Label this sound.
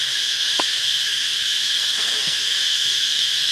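insects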